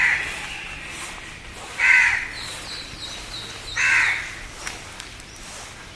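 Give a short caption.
A crow cawing.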